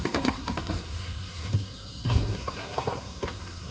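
Scattered clicks and knocks of an aluminium pressure cooker and utensils being handled, with a dull knock about two seconds in, then a wooden spoon stirring the cooked, softened dal in the pot.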